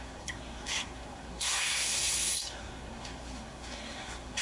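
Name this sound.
spray can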